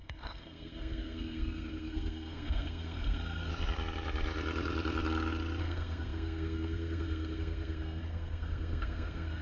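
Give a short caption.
Yamaha sport motorcycle engine idling steadily.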